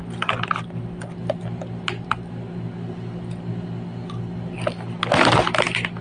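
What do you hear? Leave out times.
Plastic chip bag crinkling and rustling as a hand works inside it, in three bursts, with scattered sharp crunchy clicks between them. A faint steady hum runs underneath.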